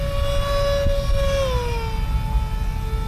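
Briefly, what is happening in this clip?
Motor and propeller of a radio-controlled paramotor flying overhead: a steady whine that drops in pitch, climbs again and holds.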